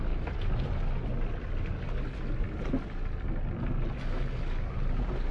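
Steady wind noise on the deck of a sailing yacht at sea over a low rumble, with a few light knocks.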